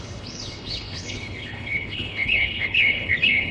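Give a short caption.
Birds chirping in repeated bursts of quick, high calls.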